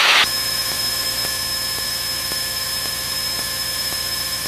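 Cessna 172N cockpit audio: a loud rush of open-microphone noise cuts off about half a second in. What is left is the steady drone of the four-cylinder Lycoming engine and airflow, with faint steady tones over it.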